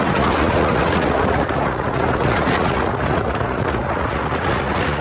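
Wind rushing over the microphone of a Yamaha R15 V4 sport bike at high speed, with the 155 cc single-cylinder engine's steady drone faintly underneath.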